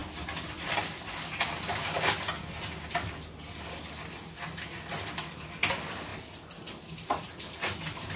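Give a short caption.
Scattered light clicks and knocks of kitchen things being handled, over a faint steady low hum.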